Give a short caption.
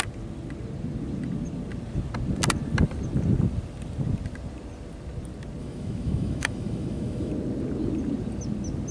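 Low wind rumble on the microphone over a faint steady hum, with four sharp clicks.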